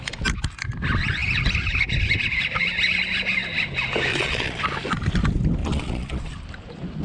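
Baitcasting reel cranked fast to fight a hooked bass in, its gears whirring for about four seconds after a few sharp clicks near the start, then water splashing as the fish reaches the boat.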